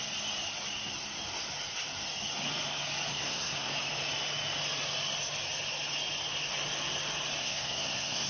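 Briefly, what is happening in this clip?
Pressure washer running, its jet hissing steadily as it sprays the aluminium fins of an air-conditioner evaporator coil.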